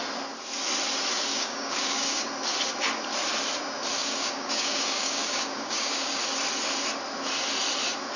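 Aerosol brake cleaner hissing out of the can's extension straw in a long series of sprays broken by short pauses, washing oily debris off the carburetor of an Echo PAS225 two-stroke power head.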